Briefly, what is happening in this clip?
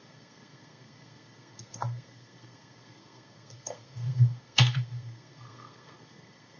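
Scattered computer keyboard keystrokes and mouse clicks as a spreadsheet formula is typed in.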